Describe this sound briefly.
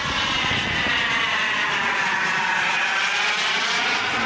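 Small KingTech K80 model jet turbine in an RC Rafale running at high power through takeoff and climb-out.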